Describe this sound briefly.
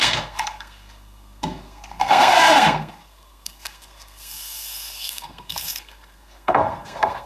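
Oak boards being handled on a wooden workbench as splined tread boards are fitted together and clamped: a string of separate wooden knocks, slides and scrapes.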